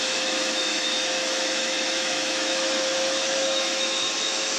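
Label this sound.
vacuum cleaner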